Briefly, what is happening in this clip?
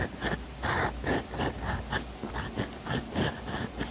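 Fountain pen with a gold nib writing Korean hangul on paper: faint, quick scratches and taps, one for each pen stroke, in irregular runs with short pauses between characters.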